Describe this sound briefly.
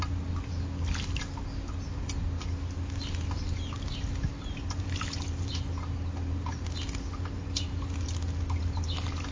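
House sparrows splashing in a shallow bird bath: irregular small splashes and drips of water, over a steady low hum.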